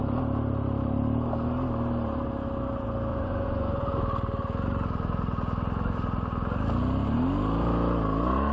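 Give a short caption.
BMW R1200GS flat-twin boxer engine running steadily at low revs on a rough dirt track.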